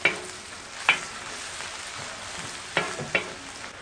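Sliced onions sizzling in hot oil in a wide black pan, stirred with a wooden spatula that knocks sharply against the pan about six times.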